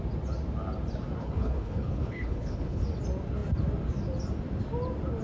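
Small birds chirping in short, high, repeated calls over the steady low rumble of a city street, with one brief low thump about two-thirds of the way through.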